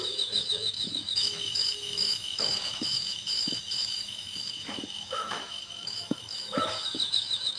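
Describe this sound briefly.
Insect chirping, cricket-like: a steady run of rapid, high chirps.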